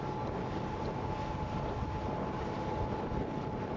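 Strong wind buffeting the microphone on the deck of a sailing yacht under way, over the steady rush of water along the hull. A thin steady whistle runs underneath.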